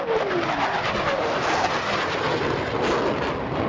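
F/A-18 Hornet fighter jets passing low overhead: a loud, steady jet-engine rush with a crackle in it. A tone falls in pitch during the first second as the jets go by.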